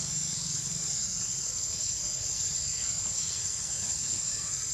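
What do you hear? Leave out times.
Steady high-pitched insect drone over a low steady rumble.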